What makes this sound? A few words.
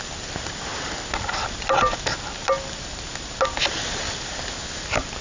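handling noise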